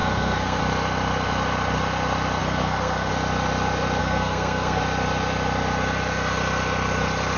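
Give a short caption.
Westinghouse WGen5300 portable generator's single-cylinder four-stroke engine running at a steady speed.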